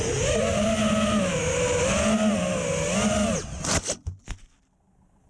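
Four iFlight 1750KV brushless motors of a 5-inch FPV quadcopter whining on 5-inch propellers, heard through the onboard GoPro, the pitch rising and falling with the throttle. Near the end the drone comes down in the grass with a few sharp knocks and the motors stop.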